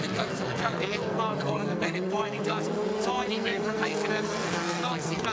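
Several rallycross race cars' engines, Subarus among them, racing as a pack, their pitch falling and rising as they brake for a hairpin and accelerate away.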